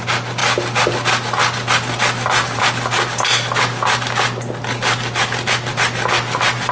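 Zucchini being grated on a stainless steel box grater, in quick, regular scraping strokes.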